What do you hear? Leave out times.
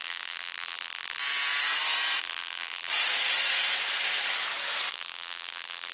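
Power tool grinding or cutting.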